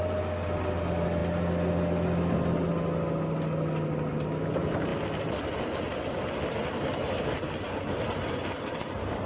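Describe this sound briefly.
Tractor diesel engines running, with a forage wagon unloading chopped maize onto a silage clamp in the later part. The sound changes abruptly several times.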